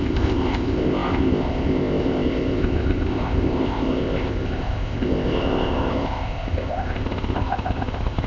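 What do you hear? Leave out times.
Beta 390RR single-cylinder four-stroke enduro motorcycle engine under way on a trail.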